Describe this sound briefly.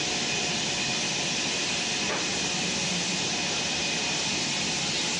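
A large horizontal band sawmill running and sawing lengthwise through a big mango wood log: a loud, steady, unbroken machine noise that stays even throughout.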